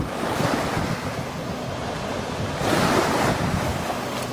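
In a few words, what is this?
water waves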